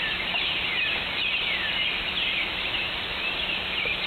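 Birds singing, a repeated down-slurred whistle about once a second, over a steady background noise.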